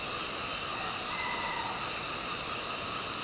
Green House Hostel, 桃米里 - Crowing sounds
Frogs chirping, Early morning, Crowing sounds
Zoom H2n MS+XY
Puli Township, Nantou County, Taiwan, 11 June 2015, ~05:00